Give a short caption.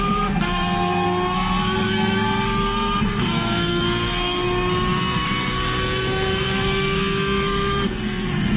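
Turismo Carretera race car's engine heard from inside the cockpit, run hard through the gears: its pitch climbs in each gear and drops sharply at each shift.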